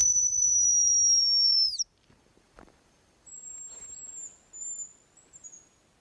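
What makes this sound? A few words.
bird call whistle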